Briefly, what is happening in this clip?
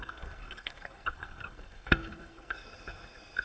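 A scuba diver breathing slowly through an open-circuit regulator underwater.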